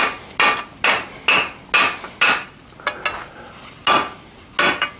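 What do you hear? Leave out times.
Blacksmith's hammer striking a red-hot iron bar on an anvil, upsetting and squaring the outside corner of a 90-degree bend.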